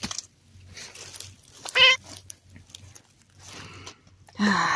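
Domestic tabby cat giving a short, high meow about two seconds in, then a louder, rougher, noisier sound near the end, with light rustling and handling clicks as it is petted.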